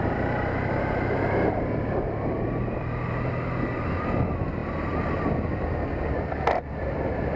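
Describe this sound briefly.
Triumph Bonneville T100's parallel-twin engine running under way, its note rising and falling in pitch with the throttle, with wind noise buffeting the camera microphone.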